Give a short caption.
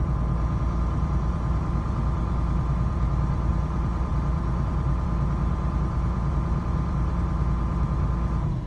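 Excavator's diesel engine running steadily at a constant pitch.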